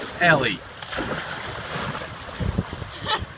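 A child jumping off a boat splashes into the sea about half a second in, just after a short high shout. Wind buffets the microphone, and there is a second, lighter splash near the end.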